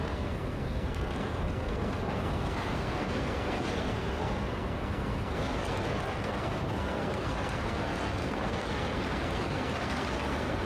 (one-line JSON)
{"title": "Akademie der Wissenschaften, Mitte, Berlin, Deutschland - Rooftop of Akademie der Wissenschaften, Berlin - tarp flapping in the wind", "date": "2012-04-27 15:35:00", "description": "Rooftop of Akademie der Wissenschaften, Berlin - tarp flapping in the wind. [I used the Hi-MD-recorder Sony MZ-NH900 with external microphone Beyerdynamic MCE 82]", "latitude": "52.51", "longitude": "13.39", "altitude": "43", "timezone": "Europe/Berlin"}